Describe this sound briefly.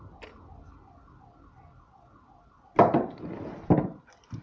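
Bench handling noises: a thin plastic sheet crinkling and rustling in short bursts as it is laid over a small watch movement, with light taps and clicks on the bench between. A faint warbling tone repeats quickly underneath.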